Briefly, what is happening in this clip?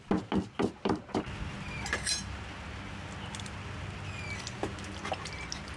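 Wooden pestle pounding fresh chilies and garlic in a wooden mortar.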